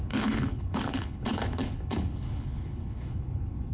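Masking tape being peeled off a plastic bottle wrapped in duct tape. It comes away in a few short, sharp pulls over the first two seconds, then a longer, softer peel.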